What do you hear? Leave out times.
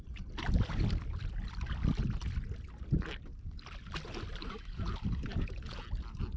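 Water splashing and slapping at the side of a wooden boat as a hooked singhara catfish thrashes at the surface and is pulled out, over a steady rumble of wind on the microphone.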